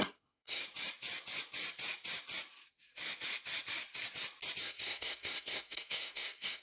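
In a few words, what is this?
scraping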